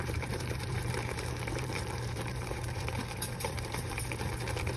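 Beef and spinach simmering in water in a stainless steel pot: a steady bubbling and sizzling hiss over a steady low hum.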